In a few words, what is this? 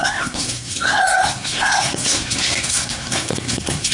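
puppy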